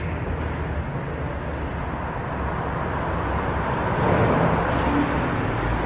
Kiehlufer, Neukölln, Berlin - under bridge
under the bridge at Kiehlufer, Berlin. sound of cars, trains, birds and the nearby scrapeyard.
(geek note: SD702, audio technica BP4025)